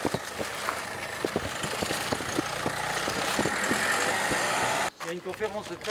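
A Peugeot van's engine as it drives slowly out through a gateway, growing louder as it comes closer, with many quick camera shutter clicks over it. Just after five seconds the sound cuts off abruptly and voices take over.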